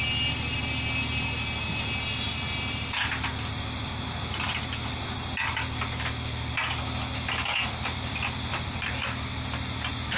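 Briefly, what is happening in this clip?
Wood-turning lathe running steadily with a motor hum and a high whine, with irregular sharp clicks and knocks as it works the wood.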